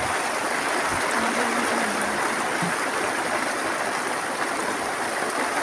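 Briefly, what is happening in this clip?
Heavy rain falling steadily on an open field, an even hiss.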